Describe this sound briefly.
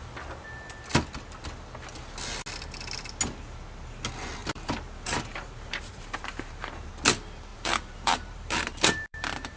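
1958 Royal FP manual typewriter being typed at moderate speed: irregular clacks of the typebars striking the platen.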